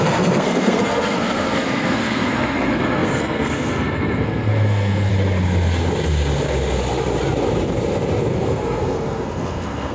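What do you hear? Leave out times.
Loud jet noise from a formation of Blue Angels F/A-18 Hornets passing overhead.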